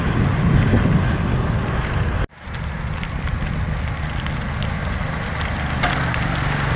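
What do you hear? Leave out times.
Wind noise on the microphone and tyre rumble from a bicycle riding along a rough concrete road.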